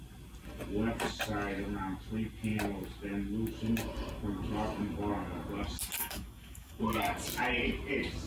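Sharp clicks and crackles of fingers picking at a hard-to-open plastic CD package, the loudest a quick cluster about five and a half seconds in, over faint voices talking in the background.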